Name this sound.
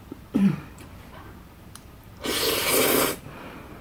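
breath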